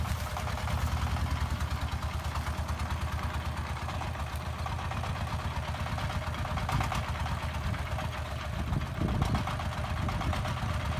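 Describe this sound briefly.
Single-cylinder diesel engine of a homemade farm truck heavily loaded with sacks of corn, chugging steadily as it pulls up a hillside track.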